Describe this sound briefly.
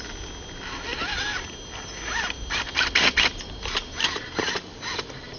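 RC rock crawler's brushless motor and geared drivetrain whining in short stop-start bursts as it climbs over logs, the pitch rising and falling with the throttle, with clicks and knocks from the tires and chassis against the wood.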